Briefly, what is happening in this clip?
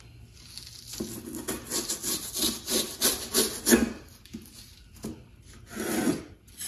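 Duct knife sawing back and forth through the fiberglass insulation of duct board, slicing it off the foil facing of the flap.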